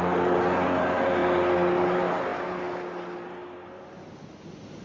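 A motor vehicle passing: a rushing noise over a steady engine hum that swells right at the start, then fades away over the next couple of seconds.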